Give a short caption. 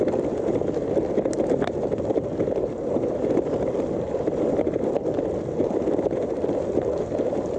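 Gravel bike's tyres rolling fast over a loose stony track: a steady, rough, continuous rolling noise with the bike shaken by the surface.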